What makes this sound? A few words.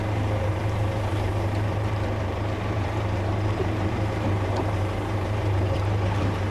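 boat engine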